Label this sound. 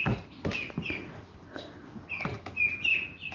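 animal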